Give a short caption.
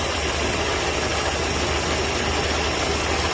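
Chevrolet 305 small-block V8 idling with a rattle, which the owner traces to the TH350C transmission's torque converter rather than an engine tick. The low hum swells and fades several times.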